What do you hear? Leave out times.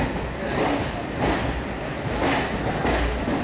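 Passenger train coaches heard from on board as they run into a station.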